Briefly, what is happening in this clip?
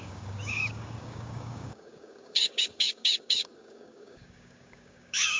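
Prairie dogs calling.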